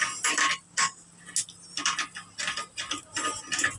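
Metal wrench clicking and scraping against the toilet tank's water-supply fittings in short, irregular strokes, about two a second, as the connection under the tank is tightened.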